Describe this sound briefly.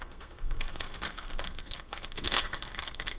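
Foil wrapper of a Panini Prizm basketball card pack crinkling as it is torn open and handled. A dense crackling runs on.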